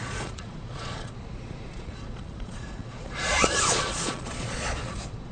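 Handling noise from a square ceramic tile trivet being turned over by hand: rubbing and scraping, loudest about three and a half seconds in.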